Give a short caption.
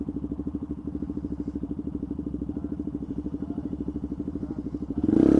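Small motorcycle's engine idling steadily.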